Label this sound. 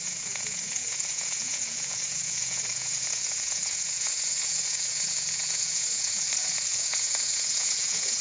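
frying pan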